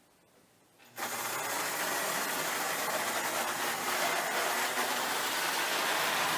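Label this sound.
model train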